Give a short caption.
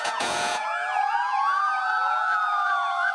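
Many emergency-vehicle sirens sounding at once from passing fire engines and ambulances. Slow wails and fast yelps overlap, with steady interrupted tones among them.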